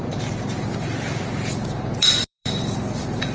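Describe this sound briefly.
Kitchen handling sounds over a steady low hum.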